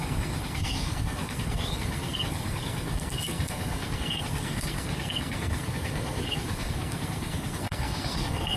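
Short high chirps from a small calling animal, repeating about once a second over a steady low rumble of outdoor background noise, with a few faint clicks in the middle.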